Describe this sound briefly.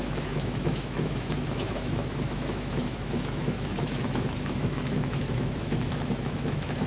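Heavy rain falling steadily, with a low steady hum underneath.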